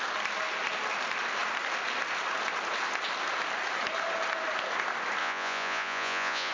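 Audience applauding: dense, steady clapping that starts abruptly and holds evenly throughout.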